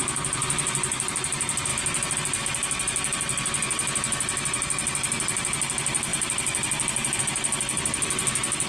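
CNC lathe turning an aluminium part: steady machine running with a high hiss that pulses rapidly and evenly.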